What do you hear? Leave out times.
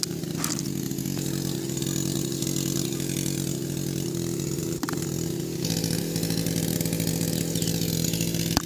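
An engine running steadily at one constant speed, with a few faint clicks on top.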